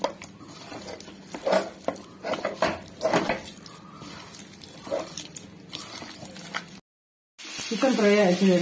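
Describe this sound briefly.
Raw chicken being mixed by hand with masala in a steel bowl: irregular wet squelches and light clicks against the metal.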